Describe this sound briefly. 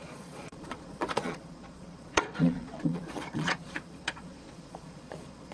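Scattered clicks and knocks of plastic and metal as a pickup truck's side mirror is lifted off the door and its wiring harness pulled out through the door hole.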